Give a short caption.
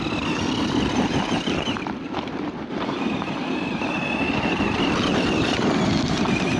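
Tamiya Blackfoot RC truck's brushed Speedworks 350 electric motor whining in spurts as it drives over gravel, its tyres crunching on the stones.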